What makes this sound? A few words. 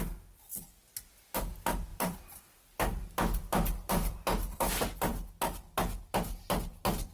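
hand saw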